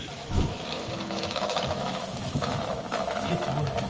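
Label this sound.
bicycle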